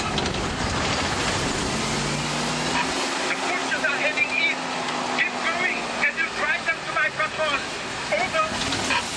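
Open safari truck rumbling along a rough dirt track, its low engine and road noise dropping away about three seconds in; then passengers' high-pitched voices call out in short excited cries.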